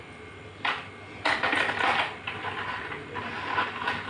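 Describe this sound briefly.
Wet slate pencils crushed and squeezed by hand in a plastic bowl of water: irregular crunching and crackling, with many sharp clicks as the pieces break.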